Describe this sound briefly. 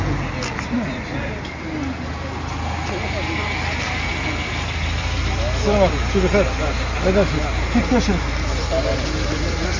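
Car engines idling in a low steady rumble, with several people talking over them.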